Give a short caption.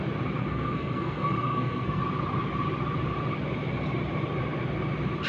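Steady mechanical hum of machinery running in a steel fabrication yard.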